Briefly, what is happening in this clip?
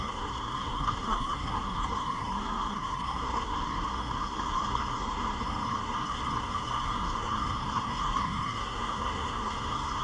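ATV engine running steadily while riding along at an even pace.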